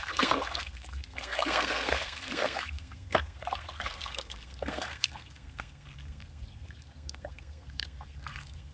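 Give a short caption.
Hands sloshing and splashing through shallow muddy water, groping for fish by hand.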